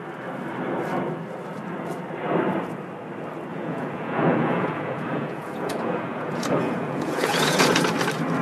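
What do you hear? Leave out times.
Briggs & Stratton 140cc engine on a push mower being pull-started several times, the recoil rope rasping out and the engine cranking over without firing. The owner suspects low compression or timing that is off.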